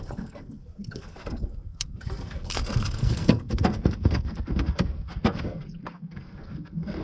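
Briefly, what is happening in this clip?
Unhooking a flathead in a rubber-mesh landing net on a carpeted boat deck: scattered clicks and knocks of pliers, lure and fish being handled, over a steady low hum.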